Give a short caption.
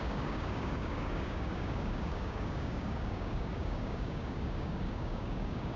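Fast water rushing over the stepped concrete weirs of a channelled mountain river, a steady roar.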